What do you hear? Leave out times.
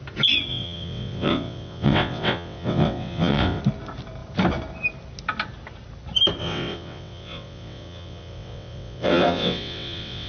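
Firewood being loaded into a wood-burning stove: a string of irregular wooden knocks as split logs go in, with a couple of sharp metallic clinks from the stove's iron door. Another short clatter comes later.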